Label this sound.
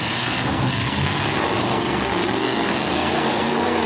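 car engine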